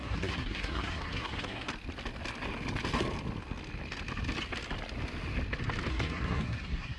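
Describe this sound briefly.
Wind buffeting the microphone and a mountain bike's tyres rolling over dirt and rocks on a fast descent, with frequent knocks and rattles from the bike over rough ground.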